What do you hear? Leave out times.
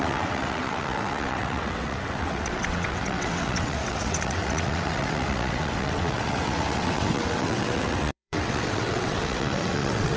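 Busy road traffic: city buses pulling past with their diesel engines droning low, over the steady tyre and engine noise of passing cars and motorcycles.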